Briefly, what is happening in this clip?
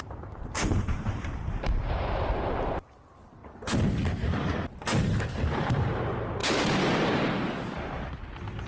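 Artillery fire and shell explosions.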